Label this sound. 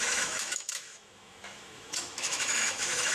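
sewing machine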